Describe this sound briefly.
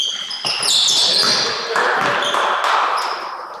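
A basketball bouncing on a hardwood gym floor a few times, each bounce echoing in the hall.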